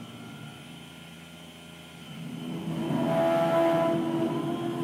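Sieg KX3S CNC mill roughing with a 6 mm carbide end mill, cutting dry without coolant: the spindle and cut make a steady pitched whine that grows clearly louder about two and a half seconds in.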